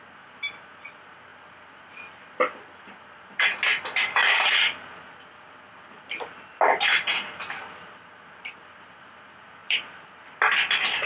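Handling noises at a badminton racquet stringing machine: scattered clicks and taps, with a few short scraping bursts of string and clamps being worked by hand.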